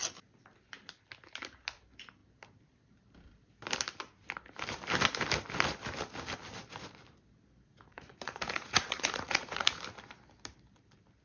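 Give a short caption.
Crinkling of a plastic snack bag being handled and turned over. A few light crackles come first.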